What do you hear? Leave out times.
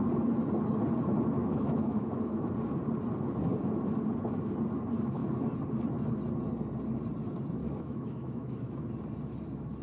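Toyota 86's FA20 flat-four boxer engine, breathing through an unequal-length header and resonated full exhaust, heard from inside the cabin with a low rumble.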